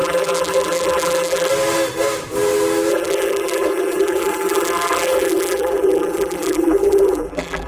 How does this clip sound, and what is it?
Steam Train at Crossing
New Hope & Ivyland Railroad 40 approaches a crossing blowing its whistle and ringing its bell.
steam-locomotive, trains, steam-train